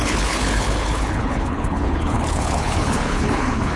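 Steady street traffic noise from a car driving by, with a low rumble of wind on the microphone of the moving rider.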